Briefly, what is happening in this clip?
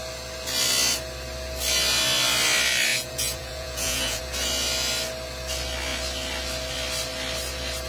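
Electric buffing motor running with a steady hum while a horn spoon is pressed again and again against its spinning cloth wheel, each contact giving a hissing rub. The rubs come at irregular spacing.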